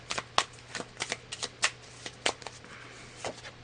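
A deck of oracle cards being shuffled by hand: a dozen or so short card snaps and flicks at an irregular pace.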